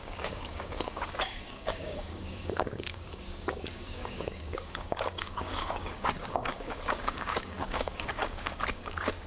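Close-miked chewing of grilled skewered sausage: a quick run of small wet clicks and smacks from the mouth over a low steady hum, with a fresh bite into a sausage near the end.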